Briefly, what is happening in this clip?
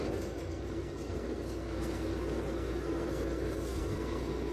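A crane truck's diesel engine running steadily with a constant hum while it drives the truck-mounted crane.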